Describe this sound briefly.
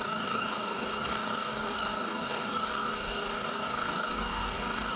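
Dental suction machine running steadily: a continuous motor hum with a hiss of air drawn through the suction tip.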